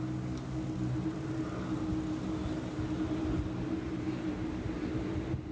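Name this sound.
factory machinery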